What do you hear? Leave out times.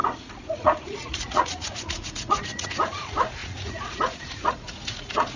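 Chickens clucking in short, irregular calls.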